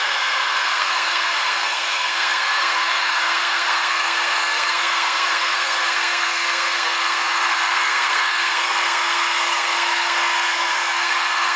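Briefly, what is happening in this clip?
Heat gun running steadily, blowing hot air to dry screen-printing ink on a t-shirt: a constant rush of air with a steady hum beneath it.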